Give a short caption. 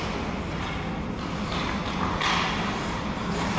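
Ice hockey play in a rink.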